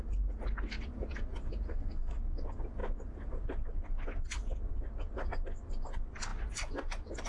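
Close-up wet chewing of chicken feet, with dense small clicks and crackles of skin and cartilage between the teeth over a steady low rumble.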